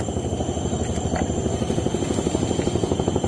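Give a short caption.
Steady low drone of a small motor running evenly, with a few faint soft handling sounds over it.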